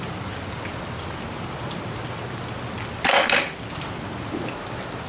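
Homemade wooden catapult firing: its bungee-cord-driven throwing arm snaps up and clacks against the wooden crossbar, one sharp knock about three seconds in with a smaller knock just after.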